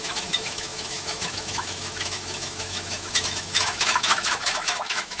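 Wire whisk beating milk and cream in a glass bowl: rapid ticking of the wires against the glass with a light liquid slosh, getting faster and louder about halfway through.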